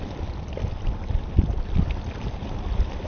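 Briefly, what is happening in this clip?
Wind gusting on the microphone in an uneven low rumble, with water lapping and splashing against a concrete breakwater.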